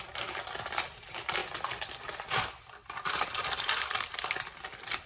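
Plastic food packaging crinkling and rustling as it is handled, a dense run of small crackles, with a soft low thump near the end.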